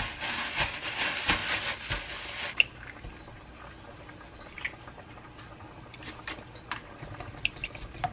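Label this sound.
plastic bag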